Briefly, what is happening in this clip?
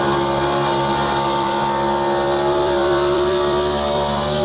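Pro Stock 4x4 Chevrolet pulling truck's engine at full throttle dragging a weight-transfer sled.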